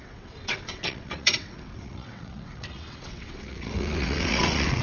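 Outdoor ambient sound on a handheld phone: a few sharp clicks and taps in the first second and a half, then a steady low rumble that swells about four seconds in.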